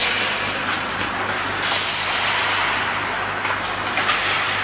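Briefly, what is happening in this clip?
Ice hockey play in a rink: skate blades scraping the ice and sticks and puck clacking, over a steady low hum.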